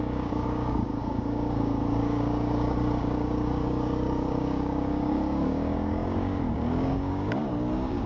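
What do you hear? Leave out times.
Suzuki DR-Z400's single-cylinder four-stroke engine running hard at high speed.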